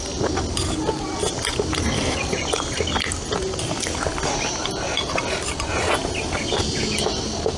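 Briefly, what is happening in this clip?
Chopsticks clicking and scraping against a bowl of rice during eating, in scattered sharp taps of varying loudness. A steady high hum of insects such as crickets runs underneath.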